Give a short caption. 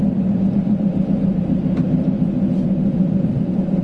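KiHa 85 series diesel express train running at speed, heard from inside the carriage: a steady rumble of the diesel engines and wheels on the rails.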